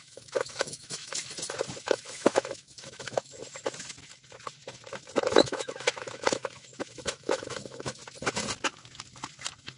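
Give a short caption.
Rubber-gloved hands crushing and grating crumbly slabs of dried cleaning-powder paste on a metal grater, making dense, irregular crunching and crackling in bursts, with crumbs pattering onto metal.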